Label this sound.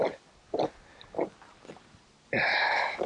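throat noise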